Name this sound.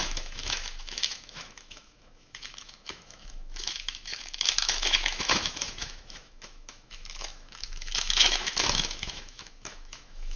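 foil wrapper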